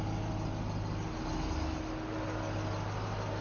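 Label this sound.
car engine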